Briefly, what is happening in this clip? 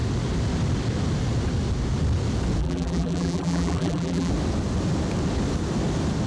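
Heavy storm surf breaking and hurricane wind buffeting the camcorder's microphone: a loud, steady, low rumble of wind and water.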